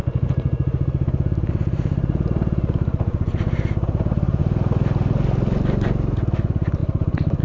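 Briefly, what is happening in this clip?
Bajaj Dominar 400's single-cylinder engine running at a steady, even chug while the motorcycle rides over a wet, rocky track, with a few faint clicks.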